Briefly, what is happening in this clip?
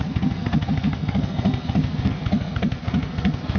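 2003 Harley-Davidson FXDL Dyna Low Rider's Twin Cam 88 V-twin idling steadily through Screamin' Eagle exhaust, a fast, even run of deep exhaust pulses.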